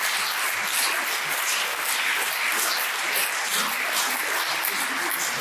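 Audience applause, steady throughout.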